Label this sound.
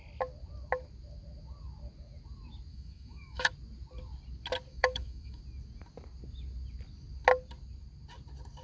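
animal bell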